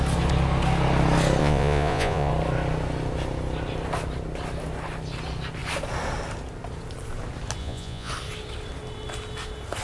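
A motorbike engine running with a low, steady hum that fades away over the first few seconds. Short knocks of plastic nursery pots being handled and set into a basket are heard throughout.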